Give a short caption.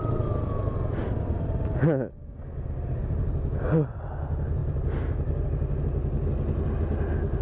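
Yamaha R1 sport bike's inline-four engine running at road speed, heard from the rider's own bike with wind rush.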